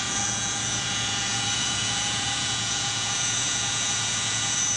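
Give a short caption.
Cabin noise inside a CH-47 Chinook tandem-rotor helicopter in flight: the twin turboshaft engines and rotor transmissions give a loud, steady drone, several high steady whines over a low hum.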